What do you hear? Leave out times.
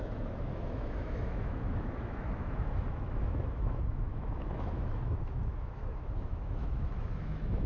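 Steady city street traffic noise: a dense low rumble of passing vehicles.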